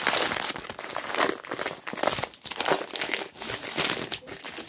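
Taco Bell paper food wrapper being unwrapped by hand close to the microphone, crinkling and rustling in irregular bursts.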